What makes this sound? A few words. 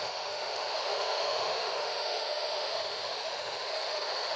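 spirit box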